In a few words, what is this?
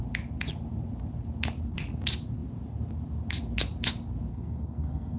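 clicks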